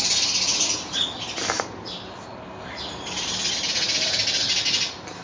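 Birds chirping against a high hiss that swells twice, with a brief click about one and a half seconds in.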